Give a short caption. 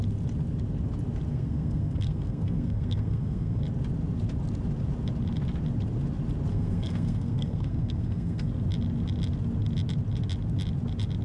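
Opel Astra coupe driving on a snowy gravel road, heard from inside the cabin: a steady low rumble of engine and tyre noise.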